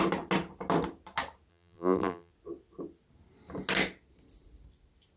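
Small metal lock parts and a screwdriver clicking and knocking as they are handled and set down on a parts tray and wooden table. A cluster of light clicks at the start, a few more after about two seconds, and one sharper click about four seconds in.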